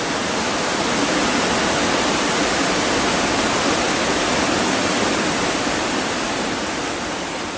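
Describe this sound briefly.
Steady rush of a fast mountain stream tumbling over rocks in a narrow gorge.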